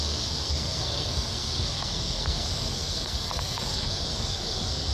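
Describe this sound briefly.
Steady outdoor chorus of insects, a continuous high buzz.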